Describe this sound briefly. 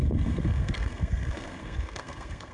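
Child's kick scooter on a wooden ramp and pavement.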